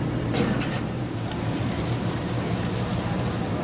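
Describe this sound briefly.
Yellow squash fritters frying in a deep fryer.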